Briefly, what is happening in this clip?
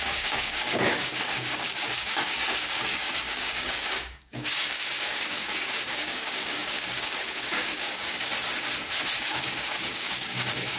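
Hand sanding a plastic motorcycle fairing panel with sandpaper on a hand block: a steady, rapid back-and-forth scratching of abrasive on plastic.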